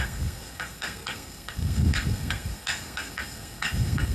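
Chalk writing on a blackboard: a run of short, sharp clicks about four a second, with a few low, dull thuds.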